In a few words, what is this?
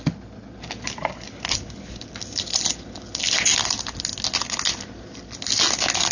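foil wrapper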